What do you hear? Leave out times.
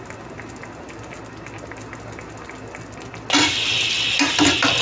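Lotus root slices simmering in soy sauce in a frying pan, with a metal ladle clinking against the pan now and then.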